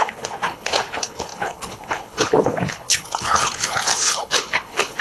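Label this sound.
chewing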